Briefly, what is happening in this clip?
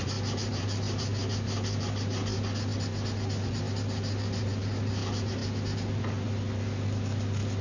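Crayon rubbing over paper in quick back-and-forth shading strokes, faint against a steady low hum.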